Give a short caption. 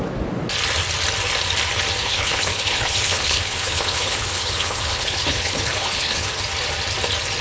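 Eggs frying in a pan.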